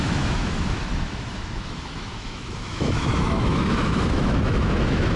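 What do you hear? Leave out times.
Waves breaking on a sandy shore, with wind rumbling on the microphone.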